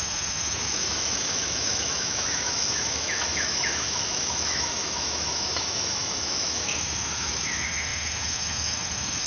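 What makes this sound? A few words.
insect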